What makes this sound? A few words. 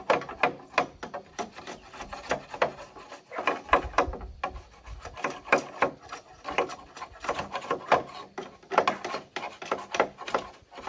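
scraping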